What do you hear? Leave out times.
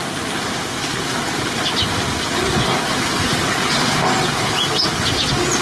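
Steady outdoor background noise with scattered short, high bird chirps.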